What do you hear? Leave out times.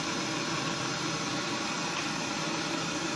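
Steady hissing from a stove where oil for deep-frying is heating in an aluminium kadai over a gas burner, a test drop of batter frying in it: the oil has reached frying temperature.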